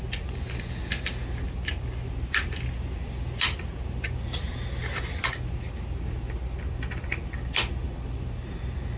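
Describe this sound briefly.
Scattered sharp clicks and small clinks of brass cartridge cases and reloading tools being handled at a bench, with a few soft rustles between them and a steady low hum underneath.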